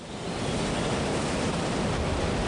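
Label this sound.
rushing noise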